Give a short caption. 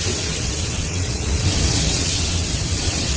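Steady hiss of compressed air from a gravity-feed paint spray gun spraying a car panel, over the constant rush of the spray booth's air.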